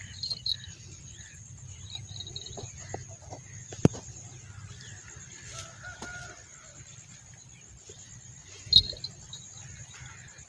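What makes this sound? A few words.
bell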